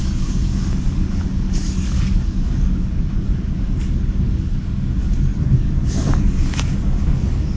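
Steady low rumble of a regional passenger train running along the line, heard from inside the carriage, with a few brief rattles.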